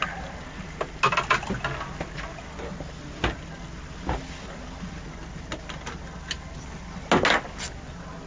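Small outboard motor running steadily at low trolling speed, a constant low hum. A few light clicks about a second in and a sharper knock near the end, as the fishing rod and boat fittings are handled.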